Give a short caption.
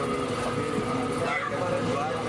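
Steady running noise inside a passenger train coach: a constant rumble with a few unchanging hum tones running underneath men talking.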